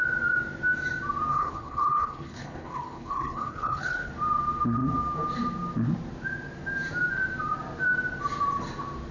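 A whistled tune from a dancing chair installation: clear single notes, each held briefly, stepping up and down in pitch. It comes with occasional knocks as the chair's legs move, and the tune stops a little before the end.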